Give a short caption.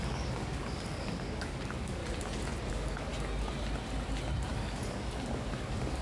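Footsteps on stone paving, a run of light clicks, over street ambience.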